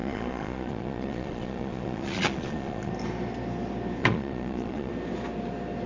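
Manual tire changer's bead breaker being levered against an ATV tire's sidewall to break the bead: two short knocks about two seconds apart, over a steady low hum.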